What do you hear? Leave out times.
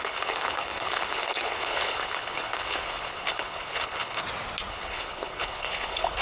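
Fixed-blade knife shaving thin curls down a dry stick to make a feather stick.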